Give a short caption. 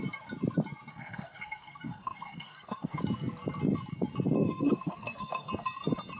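A grazing flock of sheep bleating again and again, with the animals' neck bells ringing and clanking throughout.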